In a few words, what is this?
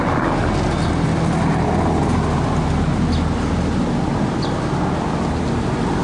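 outdoor ambience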